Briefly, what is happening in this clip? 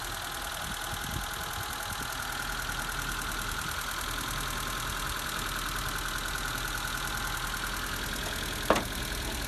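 Nissan Skyline FR32's CA18i four-cylinder engine idling steadily, heard from an open engine bay.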